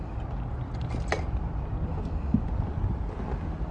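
Steady low rumble of wind on the microphone outdoors, with a sharp click at the start and a brief sharp tick a little over a second in.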